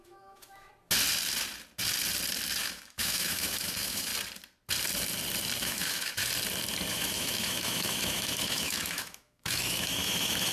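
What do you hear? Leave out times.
Ninja Master Prep food processor crushing ice in pulses.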